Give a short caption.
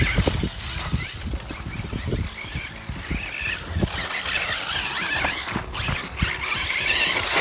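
Electric Kyosho Optima RC buggy running on a dirt track: a high-pitched motor and drivetrain whine with tyres scrabbling on loose dirt. It swells and fades several times as the throttle changes and the car passes nearer and farther.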